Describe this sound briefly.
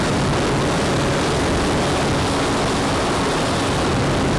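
Onboard sound of the Extreme Flight Edge 540T 48-inch RC plane in flight: a steady motor and propeller drone heard under heavy wind rush on the plane-mounted microphone.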